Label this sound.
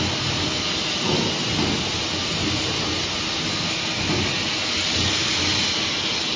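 air hose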